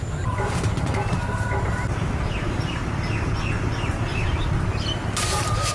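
Outdoor ambience of birds chirping and calling in short repeated notes over a steady low rumble, with a brief burst of hiss about five and a half seconds in.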